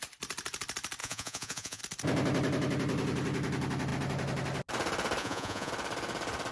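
Full-auto gunfire in cut-together bursts. A suppressed 7.62×39 Arsenal SLR-107 AK rifle, firing subsonic ammunition, fires rapid bursts of about ten shots a second. About two seconds in, a much louder burst comes from an unsuppressed short-barrelled Arsenal SLR-104UR AK. From about five seconds a Glock 18 machine pistol fires a full-auto burst, and near the end the suppressed rifle bursts return.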